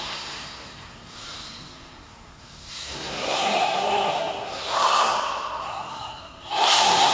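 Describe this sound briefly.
Forceful kata breathing from several karateka performing a Goju-ryu breathing kata.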